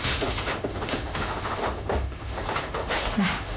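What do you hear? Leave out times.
Soft rustling of paper sheets and light handling sounds as contract pages are passed across a table and signed, with a few small clicks or taps.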